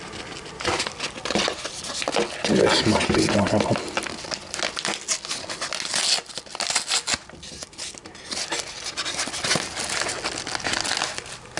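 A paper mail envelope being torn open and handled: irregular crinkling, rustling and tearing with sharp crackles.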